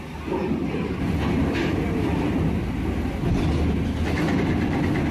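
A large coach bus driving up the steel loading ramp onto a ferry, its engine running under load, with rattling and clanking from the ramp plates under its wheels. It grows louder about half a second in and is loudest in the second half, where a run of quick clicks sits over the engine.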